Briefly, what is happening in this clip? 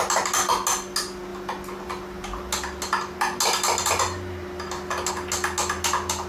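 Fork stirring egg and cheese in a glass measuring cup.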